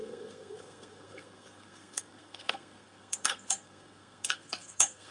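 Scattered sharp clicks and taps of small hard objects handled on a workbench, one at a time and in quick clusters of two to four, the loudest near the end.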